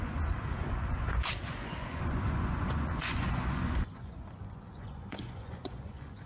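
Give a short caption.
Baseball bat striking pitched balls.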